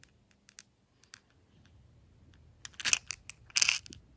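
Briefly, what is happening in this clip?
Small clear plastic storage compartments being handled and pulled from an organizer tray.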